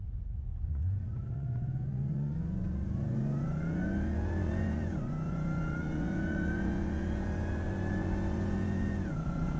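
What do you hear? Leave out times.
Supercharged LS V8 accelerating through the gears of a rebuilt 4L60E automatic, with a high supercharger whine that climbs with the revs.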